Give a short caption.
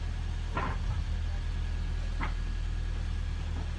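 A steady low engine hum, like a vehicle idling, with a few short knocks scattered through it.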